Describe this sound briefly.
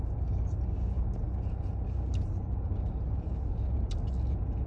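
Steady low road and engine rumble heard from inside a moving car's cabin, with a few faint clicks over it.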